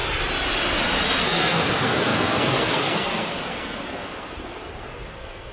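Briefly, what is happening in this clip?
Boeing KC-767 tanker's twin turbofan jet engines on landing approach, flying low overhead.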